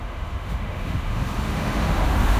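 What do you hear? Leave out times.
A motor vehicle passing close by on a city street.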